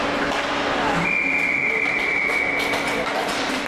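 A referee's whistle in one long steady blast of about two seconds, stopping play in an ice hockey game, over the noise of the rink hall. A few sharp knocks sound near the end.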